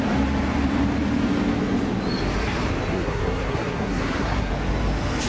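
Steady, loud rumble of street traffic close by, with a few light clicks in the middle and near the end.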